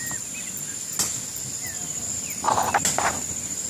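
Insects trilling steadily at a high pitch in the background, with a few sharp clicks and a brief rustle about three quarters of the way in.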